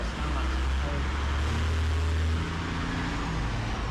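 A motor vehicle passing on the road: a deep engine rumble with road noise that eases about two and a half seconds in.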